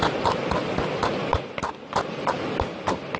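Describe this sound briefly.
A pestle pounding chilies in a coconut-shell bowl.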